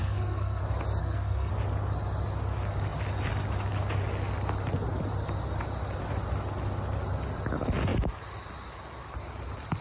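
A steady high-pitched insect trill runs over a low outdoor rumble. A loud clattering knock comes about seven and a half seconds in, and a short click about two seconds later.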